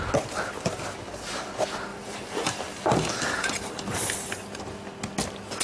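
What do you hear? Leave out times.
Scattered knocks and clicks of kitchen handling.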